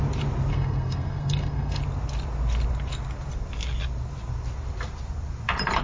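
Light irregular clicks and ticks of a ratchet and socket as already-loosened 10 mm bolts are backed out of an LT1 Optispark distributor, over a steady low hum. About five and a half seconds in comes one sharper, louder metallic clink.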